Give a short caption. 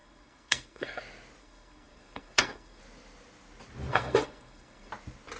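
Irregular sharp clicks and short knocks from handling a small metal-cased microwave turntable motor in the hand.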